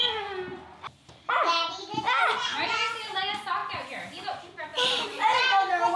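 Children's high-pitched voices calling out as they play, with a short break about half a second in.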